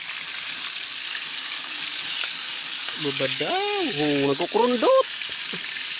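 Tilapia frying in hot oil: a steady high sizzling hiss. About halfway through, a person's voice briefly sounds over it.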